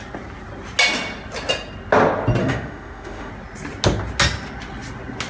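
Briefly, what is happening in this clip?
Metal and ceramic knocks and clacks as a portafilter and cups are handled at the espresso machine.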